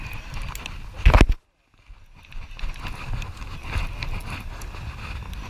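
Wind buffeting the microphone over steady boat noise, with a loud clattering knock of handling about a second in, after which the sound cuts out completely for under a second before the wind and boat noise return.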